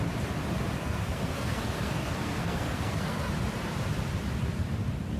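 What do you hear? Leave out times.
Small waves breaking and washing up a sandy beach, the wash swelling and easing, over a steady rumble of wind on the microphone.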